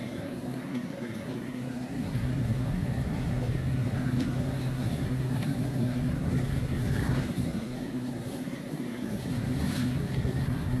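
Heavy diesel engines running with a steady low drone, with a few sharp knocks about halfway through and again near the end.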